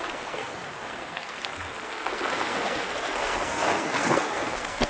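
Small sea waves washing and foaming over seaweed-covered shore rocks, a steady splashing wash that swells about halfway through. A single sharp knock near the end.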